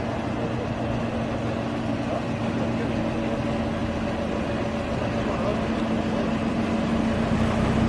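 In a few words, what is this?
military truck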